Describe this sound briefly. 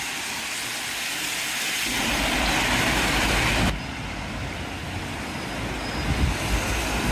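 Road traffic going by on a wet street.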